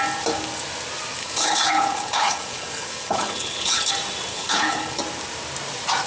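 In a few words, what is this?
frying onions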